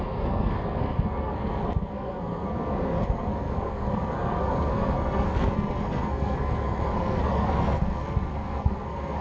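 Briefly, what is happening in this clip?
Steady rush of wind buffeting a handlebar-mounted camera's microphone on a road bike descending at speed, mixed with the rolling noise of the tyres on asphalt.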